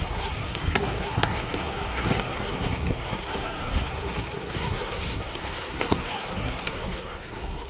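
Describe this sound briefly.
Mountain bike descending a dirt forest trail: wind rushing over the camera microphone, with tyre noise on dirt and stones and scattered clicks and rattles from the bike over bumps.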